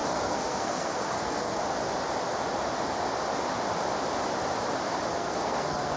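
Steady, even rushing wind outdoors, unchanging throughout.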